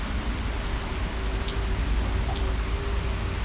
Utena, Lithuania, rain and thunder